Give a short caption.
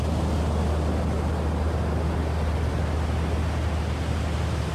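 Ocean surf washing in over a steady low rumble.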